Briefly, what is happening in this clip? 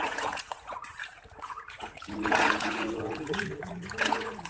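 Muddy water splashing and trickling as hands work through a net full of small live fish and mud.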